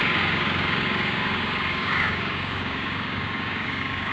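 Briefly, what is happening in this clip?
Roadside ambience with crows cawing now and then.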